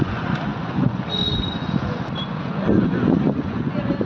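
Street traffic noise: vehicles passing on a wet road, with a short high beep about one and a half seconds in.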